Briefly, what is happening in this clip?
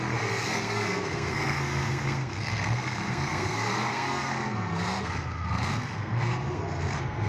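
Several full-size demolition derby cars' engines revving hard together, their pitches rising and falling and overlapping as the cars push against one another in the mud.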